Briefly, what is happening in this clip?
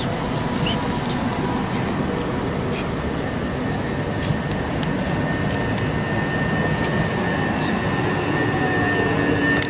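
Multiple-unit passenger train running past the platform: a steady rumble of wheels on rail, growing a little louder.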